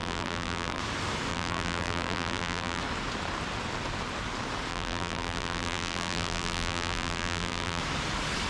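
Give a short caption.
Heavy rain pouring down on a city street, a steady, even hiss of falling water.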